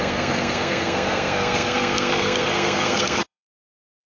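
A steady mechanical hum, like an engine running, under a noisy rush, with a few faint clicks; the sound cuts off suddenly about three and a half seconds in.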